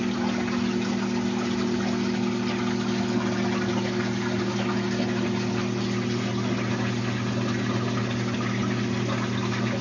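Aquarium water pump humming steadily, with a continuous hiss of moving water.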